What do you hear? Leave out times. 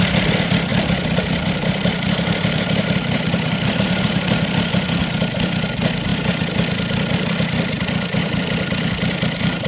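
Saito FG-60R3 three-cylinder four-stroke gasoline radial engine turning a 22x10 propeller on a freshly broken-in engine: idling steadily.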